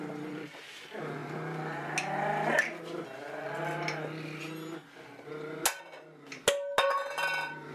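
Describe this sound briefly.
Long wordless vocal moans and vowels over a low steady drone.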